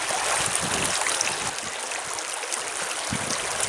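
Mountain stream running over rocks, with hands sloshing and splashing in the shallow water close by, most strongly near the end.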